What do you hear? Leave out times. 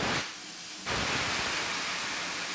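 Compressed air hissing from a tyre-shop air line or tyre machine.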